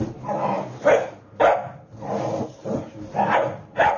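Staffordshire bull terrier barking over and over, short loud barks coming about every half second, with one longer drawn-out bark midway.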